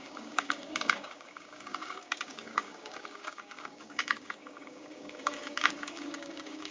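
Hand screwdriver backing out the small screws of the SNOO bassinet's metal top plate: irregular small clicks and taps of the tool on the screws and plate.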